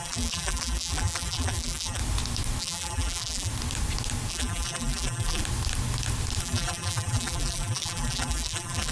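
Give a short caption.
Long fingernails tapping and scratching on a dragon figurine.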